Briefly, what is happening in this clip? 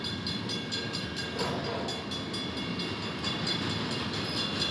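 Double-stack container well cars of a freight train rolling past: a steady rumble of steel wheels on rail, with steady high-pitched tones riding over it.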